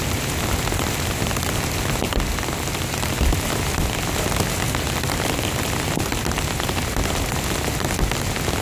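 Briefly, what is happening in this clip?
Steady spring rain falling as an even hiss, with scattered sharp taps of raindrops striking an umbrella overhead.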